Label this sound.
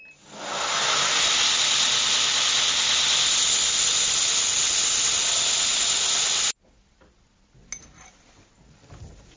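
hammer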